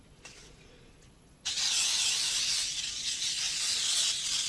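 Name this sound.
aerosol spray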